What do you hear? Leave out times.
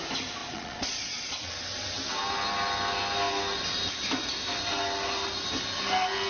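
Automatic back-knife wood lathe running, its knife cutting a spinning wooden stick: a steady machine noise with a hiss of cutting, and a pitched whine that comes and goes several times as the cut proceeds.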